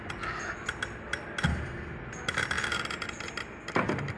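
Hydraulic concrete cruncher's jaws crushing a reinforced concrete wall edge: a rapid run of sharp cracks and snaps as the concrete breaks up, with heavier cracks about one and a half seconds in and again about four seconds in, over a steady low hum.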